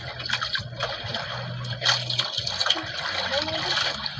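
Sea water lapping and splashing against the hull of a small outrigger boat, with irregular sharp splashes over a steady wash.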